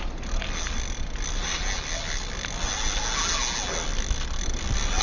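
Spinning reel on a carp rod ratcheting and whirring as a hooked carp is played against the pull of the fish.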